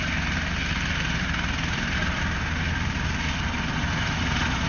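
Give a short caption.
Helicopter's rotor and engine running steadily as it settles onto the ground and idles there.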